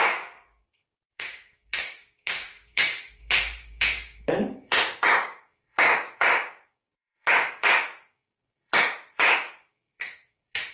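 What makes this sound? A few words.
hand clap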